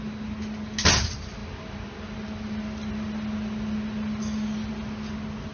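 A single loud gunshot about a second in, with a short echo of an indoor shooting range, over a steady low hum.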